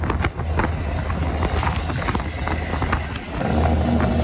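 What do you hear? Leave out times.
Straight-piped Cat C15 diesel semi truck engine running loud under way, its deep exhaust note dropping off briefly a few times and coming back stronger, with wind rushing over the microphone.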